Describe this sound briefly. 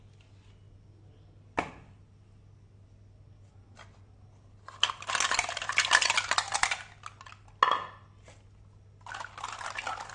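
A few isolated knocks.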